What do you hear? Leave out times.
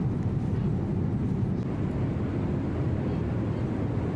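Steady low rush of cabin noise inside a Boeing 777-300ER in flight, the airflow and engine noise heard from an economy seat.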